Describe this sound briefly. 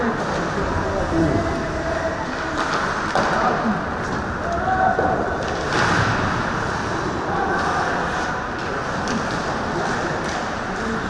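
Ice hockey being played: skates scraping the ice and sticks and puck clacking, with a few sharp knocks. Voices shout on the rink now and then.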